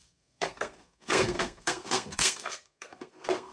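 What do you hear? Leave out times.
Hard plastic and metal parts of a boombox clicking, rattling and scraping in irregular bursts as it is pulled apart by hand, with short silent gaps between.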